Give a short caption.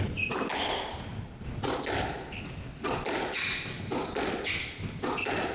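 Squash rally: rackets striking the ball and the ball smacking off the court walls in a steady back-and-forth of sharp hits, echoing in the hall. Between the hits come short squeaks of shoes on the wooden court floor.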